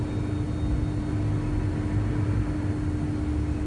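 Steady machinery hum of a processing plant: a low drone with one steady tone above it and an even hiss.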